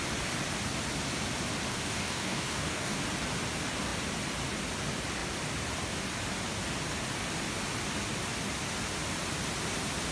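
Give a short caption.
Large waterfall in full flow, a loud, steady rush of falling water.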